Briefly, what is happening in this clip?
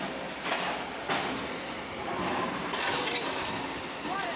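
Long-reach Sumitomo demolition excavators tearing into a concrete building: diesel engines running steadily, with repeated crunching and clattering of broken concrete and rebar and falling debris throughout.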